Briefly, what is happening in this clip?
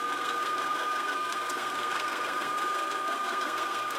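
Vertical milling machine with a spiral cutter boring into an aluminium Harley-Davidson knucklehead crankcase: a steady machining noise with a constant high-pitched tone, unchanging throughout.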